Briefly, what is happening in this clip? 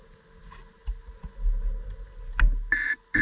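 Underwater, a faint steady whine hangs behind occasional small clicks.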